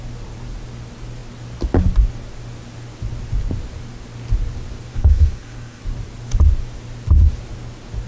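Computer keyboard keys struck one at a time, a slow, uneven run of about half a dozen clacks, each with a heavy thud, over a steady low hum.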